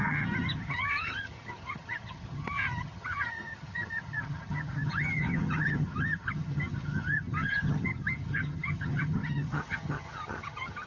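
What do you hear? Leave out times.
A group of coyotes yipping and barking in a rapid, ragged run of short high calls.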